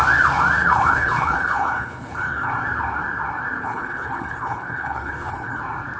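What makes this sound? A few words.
whistle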